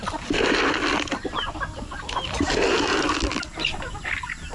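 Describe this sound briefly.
Chickens clucking and calling in a mixed backyard poultry flock feeding on scattered corn.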